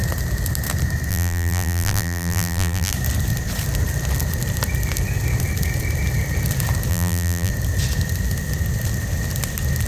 Soundscapes > Nature
Campfire 1 - Australian Bush
Outdoor campfire recorded on iphone 14 in Australian bush. Crackle and flame sounds of mostly burning leaves and kindling. Some footsteps (approx #00:28-00:40), more steps and spraying of insect repellent with slight cough (male) (approx #1:35-2:13), footsteps on leaves (#3:00-3:24), more steps plus raking of leaves (from #4:06-end).
fire, Australia, bush, Insects, Birds, Footsteps, nature, Campfire, flames, raking, crackling, outdoor, ambience, field-recording